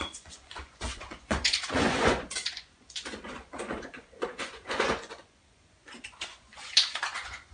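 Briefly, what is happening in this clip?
Rummaging through craft supplies.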